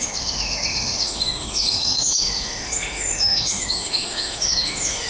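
Several birds singing at once: a dense tangle of quick, high, overlapping phrases and rapid runs of repeated notes.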